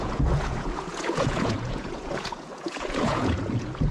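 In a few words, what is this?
canoe paddling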